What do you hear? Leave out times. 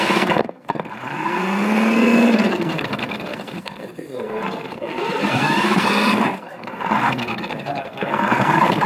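Small electric motor and gears of a toy RC car whining in repeated surges as it speeds up and slows down.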